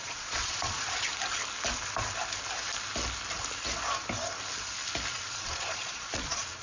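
Food sizzling in a frying pan while being stirred, with a spatula scraping and knocking against the pan at irregular intervals over the steady hiss.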